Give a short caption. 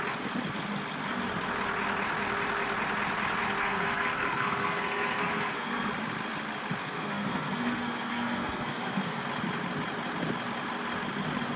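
The 1995 International 4700's T444 7.3 L V8 turbo diesel running steadily.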